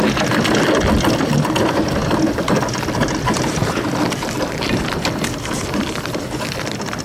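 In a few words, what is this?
ice boat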